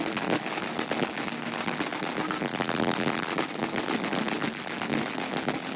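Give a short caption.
Heavy metal band playing live at full volume, so distorted by the overloaded microphone that it becomes a dense, crackling wall of noise with a steady beat running through it.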